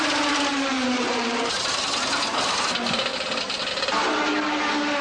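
Racing car engines running and revving in a pit lane, their pitch gliding down in the first second and a half, with a rapid rattle of a pneumatic wheel gun as a wheel is changed in the middle.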